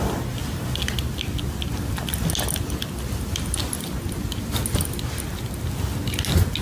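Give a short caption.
A dog moving right at the microphone: rustling and a low rumble, with scattered light metallic clicks and clinks from its chain collar and tags.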